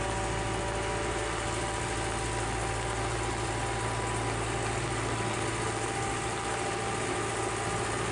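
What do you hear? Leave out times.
Railway locomotive standing with its machinery running: a steady hum with several held whining tones over it.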